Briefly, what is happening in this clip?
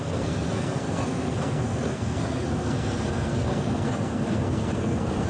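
Passenger coaches of a steam-hauled express rushing past at speed, wheels clicking rhythmically over the rail joints.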